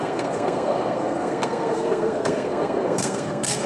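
Several sharp knocks and slaps from a rifle drill team's drill rifles and boots on the floor, the two loudest coming close together near the end, over a steady murmur of voices in a large hall.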